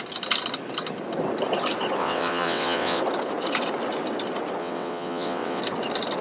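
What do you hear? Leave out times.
Safari game-drive vehicle driving over rough ground.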